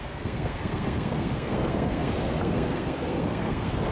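Ocean surf washing and breaking against jetty rocks, a steady rushing wash, with wind buffeting the microphone.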